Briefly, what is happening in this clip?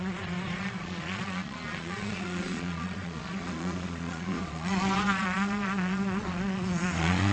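85cc two-stroke motocross bike engines being revved hard.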